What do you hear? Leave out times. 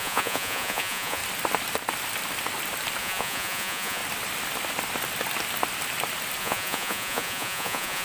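Steady rain falling, heard as an even hiss dotted with many small drop ticks.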